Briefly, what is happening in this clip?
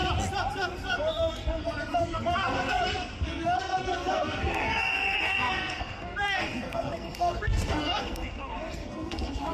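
A football being kicked on an artificial turf pitch: several sharp thuds.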